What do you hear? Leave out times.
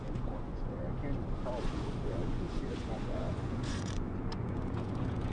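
Boat motor running steadily at trolling speed, a low even drone, with wind rushing over the microphone.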